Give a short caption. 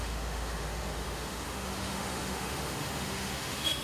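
Road traffic driving through a flooded underpass: engines running and tyres hissing through standing water, with short horn toots now and then.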